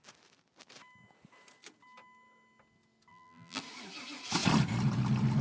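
Car dashboard warning chime beeping on and off, then the engine cranks briefly and catches about four seconds in on a cold start, settling into a steady loud idle.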